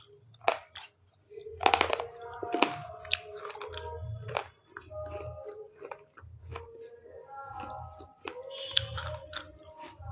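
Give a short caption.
Close-up chewing of slate pencil: repeated sharp crunches and grinding as the pieces are bitten and chewed.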